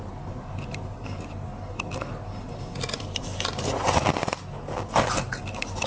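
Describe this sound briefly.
Freezer frost being scraped off the frosted walls of a freezer with a spoon and crunched between the teeth, close to the microphone: a dense run of crisp scrapes and crunchy bites.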